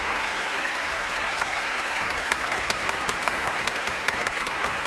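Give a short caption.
Large audience applauding steadily.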